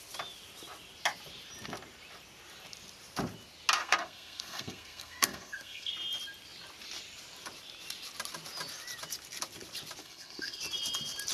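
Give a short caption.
Knife and hands working a sturgeon's carcass on a metal tray as it is gutted: irregular sharp knocks and clicks, some louder than others. Short bird chirps sound a few times in the background.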